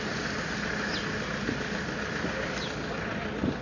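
Steady running and road noise of a car driving along a street, heard from inside the cabin.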